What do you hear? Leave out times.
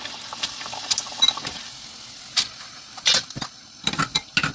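Battered sweet potato slices deep-frying in oil: a steady sizzle with scattered crackling pops.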